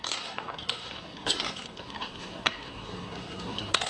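Sticks of chalk clicking and rattling against each other and the desk as they are sorted and picked out, with a few sharp clicks, the sharpest a little before three seconds in, over soft handling rustle.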